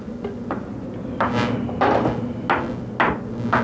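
Kitchen knife chopping fresh cilantro on a cutting board: a series of about five knocks, roughly one every half second, starting about one and a half seconds in.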